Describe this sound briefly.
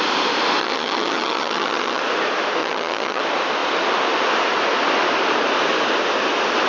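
Rough sea surf breaking and churning around coastal rocks: a steady rush of foaming water with no separate wave crashes standing out.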